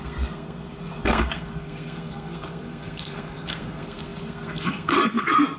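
A dull thump about a second in and a sharp click about four and a half seconds in, over a steady low hum, with a few short voice-like sounds near the end.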